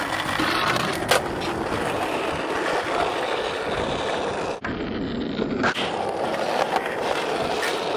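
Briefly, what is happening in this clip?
Skateboard wheels rolling steadily over concrete.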